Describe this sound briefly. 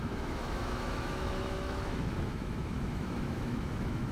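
KTM 690 SMC R's single-cylinder engine running steadily on stock exhaust while riding, under a heavy rush of wind noise on the microphone.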